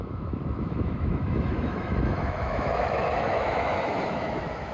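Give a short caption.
DB class 140 electric locomotive passing close by with a freight train of empty flat wagons.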